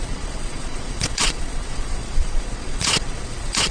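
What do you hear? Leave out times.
Computer keyboard keystroke clicks as numbers are typed into a data table.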